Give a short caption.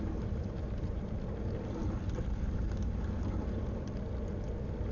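Dishwasher running: a steady low motor hum under the swish of the wash water, with a couple of small clicks along the way.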